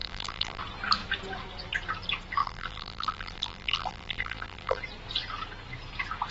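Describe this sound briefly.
Small garden water fountain, its spout trickling into the basin: faint, irregular drips and splashes.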